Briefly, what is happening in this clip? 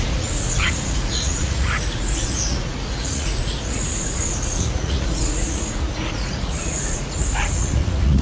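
Birds chirping and calling in short scattered notes, some high and thin, some brief falling calls.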